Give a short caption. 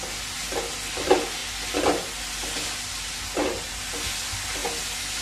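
Sliced onions, capsicum and green chillies sizzling in hot oil in a steel kadai on high flame, being sautéed until soft. A steel spatula scrapes and knocks against the pan as they are stirred.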